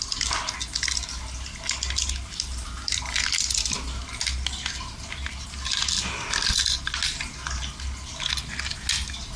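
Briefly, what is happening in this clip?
Hands prying a plastic toy engine free of its plastic packaging fixings.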